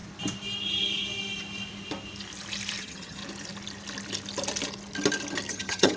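Boiled chicken pieces and their broth poured from one metal pot into a pressure cooker of thick masala, a running liquid pour. In the second half come a series of sharp knocks and clinks of metal pots and spoon.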